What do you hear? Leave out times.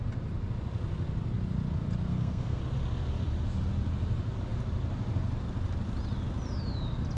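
Steady street traffic: a low rumble of engines and tyres.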